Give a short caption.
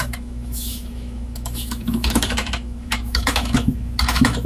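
Typing on a computer keyboard: several bursts of quick keystrokes.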